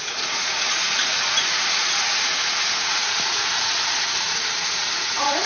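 Wet ground-spice paste poured into hot oil and browned onions in a kadhai, starting to sizzle all at once and then sizzling steadily and loudly.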